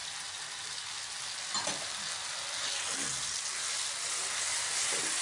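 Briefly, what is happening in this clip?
Soaked dal frying and spluttering in hot oil in a pan of onion-tomato masala, while a steel spoon stirs and scrapes it with occasional clicks against the pan.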